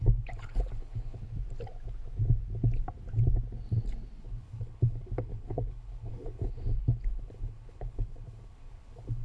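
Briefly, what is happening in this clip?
Muffled low rumbling with scattered faint clicks and knocks, as heard by a camera filming underwater: water moving against the housing and handling noise.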